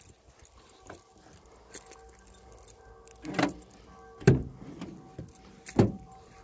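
Jangling and clinking as a van's door is opened, with three short knocks, the loudest about four and a half seconds in.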